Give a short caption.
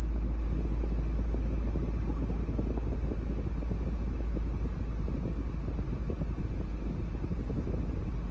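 Steady low rumble of a car cruising at highway speed, heard from inside the cabin: road and engine noise.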